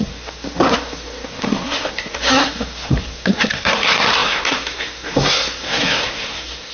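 Soft rustling and a scattering of light taps and knocks from cardboard trading-card boxes and their loose plastic shrink-wrap being handled and set down on a table.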